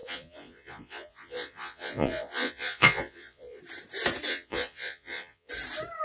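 Long wooden rolling pin rolling out flour-dusted dough on a wooden tabletop: quick back-and-forth strokes, about three a second, each a dry swish, with a sharper knock about two and a half seconds in. A faint high whine comes in briefly near the start and again near the end.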